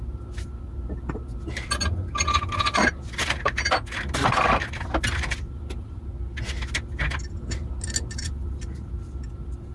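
Small metal manual-transmission parts, a gear with its bearing and a brass ring, clinking and scraping as they are handled, with a cluster of louder clinks in the middle.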